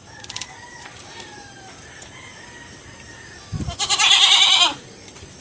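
A single loud farm-animal call about three and a half seconds in, lasting about a second with a wavering, pulsing pitch, just after a low thud. Fainter high calls sound before it.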